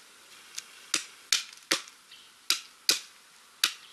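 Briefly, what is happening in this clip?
Hatchet blows on wood, chopping and notching logs and poles: single sharp knocks at uneven intervals.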